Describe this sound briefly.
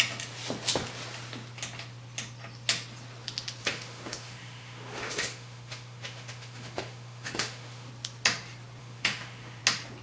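Irregular light clicks and ticks of a hex key working at the hex cap screws and plastic cover of a Prusa MK3S printer's display board, over a steady low hum.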